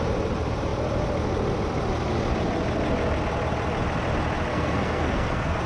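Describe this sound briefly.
Ford 9600 tractor's six-cylinder diesel engine running steadily, heard close up from on the tractor.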